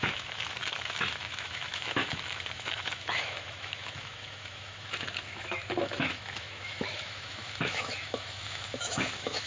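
Onions and spices sizzling in oil in an iron kadai, with a metal spatula scraping and knocking against the pan at irregular intervals as they are stirred.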